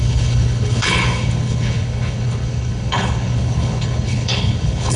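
Metal clanks and knocks of a rack-and-pinion steering rack being handled and set onto a chassis crossmember: one sharp clank about a second in, lighter knocks in the middle, and the loudest clank near the end, over a steady low hum.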